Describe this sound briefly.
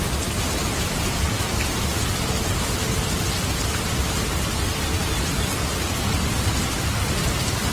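Steady rain falling.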